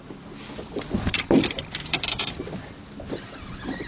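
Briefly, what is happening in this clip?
Small waves slapping against an aluminium boat hull, with scattered knocks, clicks and rustling from a fishing rod and spinning reel being handled close to the microphone.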